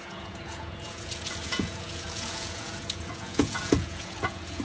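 Hands in thin plastic gloves tossing fried tofu pieces in a stainless steel bowl: a steady crinkly rustle of gloves and crisp tofu, with a few sharper knocks against the bowl in the second half.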